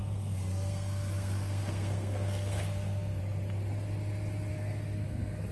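A motor running steadily with a deep, even hum.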